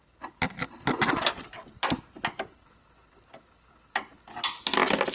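Flathead screwdriver clicking and scraping against the gear-like headlight aiming screw and the surrounding panel of a 2012 Nissan Maxima: irregular clicks and knocks with two short scrapes, about half a second in and near the end, as the tip fails to get a proper turn on the adjuster.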